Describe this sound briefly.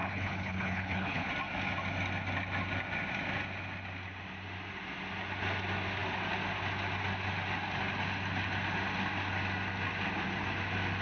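Kubota DC-70 Plus combine harvester's diesel engine and machinery running steadily.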